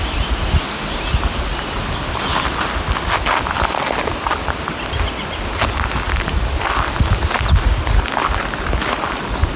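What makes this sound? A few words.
birds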